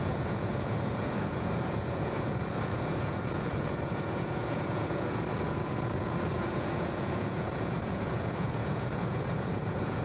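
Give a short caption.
Chevrolet Corvette Z06's supercharged 6.2-litre V8 running hard on track at high speed, heard from inside the car under heavy wind and tyre noise.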